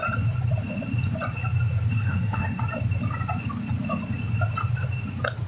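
Vehicle engine drone and road noise from inside a moving vehicle, a steady low hum with a hiss over it and scattered small rattles.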